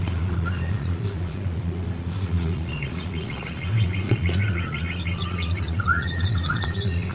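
Small birds chirping faintly in the background, with runs of rapid trilling and short chirps that slide up or down, over a low steady hum.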